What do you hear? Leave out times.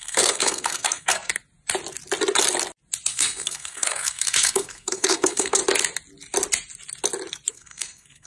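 Thin plates of dry soap snapped and crushed between the fingers.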